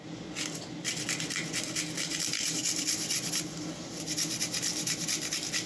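Garlic clove being grated on a small metal box grater: quick rasping strokes, several a second, with a brief pause a little past the middle, over a faint steady hum.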